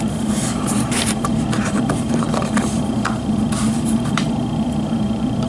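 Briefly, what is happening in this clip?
Fingers pressing and peeling Play-Doh in a plastic fruit mold: scattered soft taps and clicks over a steady low hum.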